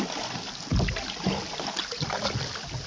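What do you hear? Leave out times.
Kayak and gear handling on a creek: irregular knocks and rubbing against the hull, with paddle splashes and water sounds.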